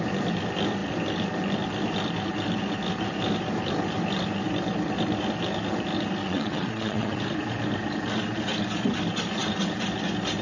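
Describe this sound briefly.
Belt-driven rice-dough kneading machine running steadily, its paddle churning cooked rice dough in a metal bowl, with scattered clicks and knocks.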